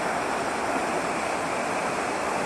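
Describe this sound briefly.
Small waterfall pouring over rock into a pool: a steady rush of falling water.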